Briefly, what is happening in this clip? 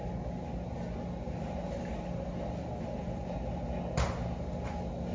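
Steady low hum and rumble of a large store's background noise.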